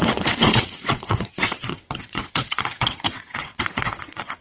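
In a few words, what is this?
footsteps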